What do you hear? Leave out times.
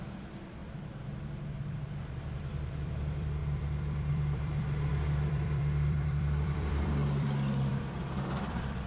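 Car engine and tyre noise heard from inside the cabin while driving on a highway, a steady low drone. Oncoming trucks and cars pass by with a brief whoosh several times, one of them with a high whistling tone.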